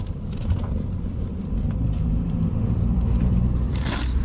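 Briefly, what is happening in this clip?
Domestic mother cat purring steadily, up close, while she nurses her kittens.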